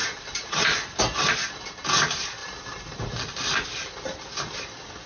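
Kitchen knife dicing a red onion on a wooden cutting board: irregular knocks of the blade against the board, about one or two a second.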